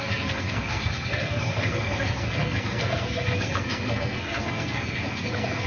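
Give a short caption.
Steady night-time forest ambience: an even, unbroken hiss with high steady tones, with no distinct events.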